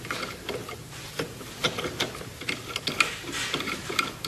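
Light, irregular clicks and taps of steel bolts being fitted through the bolt holes of a Peerless 100 differential's two halves, metal knocking on metal as the parts are lined up.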